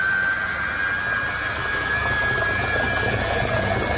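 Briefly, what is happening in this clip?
A Silvercrest Monsieur Cuisine Edition Plus food processor's motor runs at speed 5, beating cake batter in its steel bowl. It makes a steady high whine over the churning of the mix.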